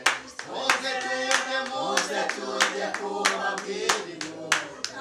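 A group of people clapping their hands together on a steady beat, about one and a half claps a second, while singing together.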